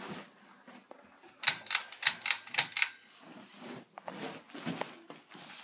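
A quick run of about eight sharp clicks, about five a second, lasting about a second and a half.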